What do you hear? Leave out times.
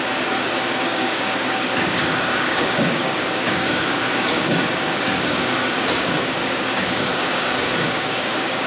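Steady hum of powered-up machinery, a constant drone with a couple of low tones held throughout.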